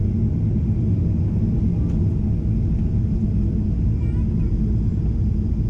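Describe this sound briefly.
Steady low rumble inside the cabin of a Ryanair Boeing 737-800, with its CFM56-7B engines running.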